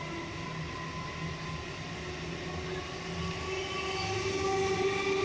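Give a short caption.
Indian Railways EMU suburban electric train running past on the near track.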